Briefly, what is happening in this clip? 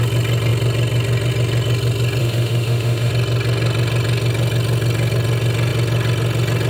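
Hegner Multicut 2S scroll saw starting up and running with a steady low hum and a fast, even chatter from the blade stroke. Its blade is trimming the inside edge of a round opening in a wooden box piece, which adds a rasping cutting noise.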